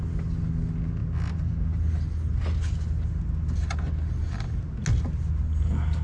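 Rubber and plastic air-intake parts being worked loose by hand, creaking with scattered clicks and a sharper click about five seconds in, over a steady low hum.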